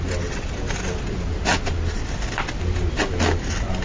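Scissors cutting across a strip of scrapbooking paper: a few faint, irregularly spaced snips.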